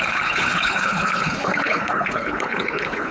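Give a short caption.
Scuba regulator breathing heard underwater.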